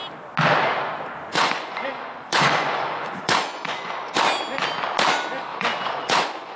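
Handgun shots fired at steady pace, about one a second, seven in all, each echoing off the berm. Between them come the clang and ring of steel plate targets being hit.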